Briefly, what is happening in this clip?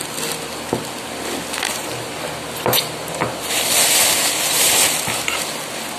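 A foil snack packet crinkling and rustling as it is handled over a mug, with a handful of sharp clinks from a metal spoon against the mug.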